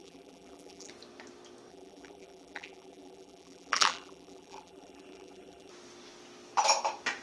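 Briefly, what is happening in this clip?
Canned pumpkin purée being scraped from a plastic measuring cup with a silicone spatula into a glass Pyrex mixing bowl of batter.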